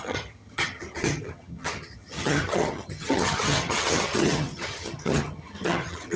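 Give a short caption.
Cardboard box and molded pulp packing being pulled up and off a desktop PC tower: irregular scraping, rustling and knocks of cardboard against cardboard.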